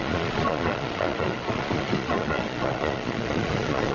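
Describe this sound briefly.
Keihan 3000 series electric train passing through a station at speed: a steady rumble of wheels on rail with the clickety-clack of wheels running over rail joints.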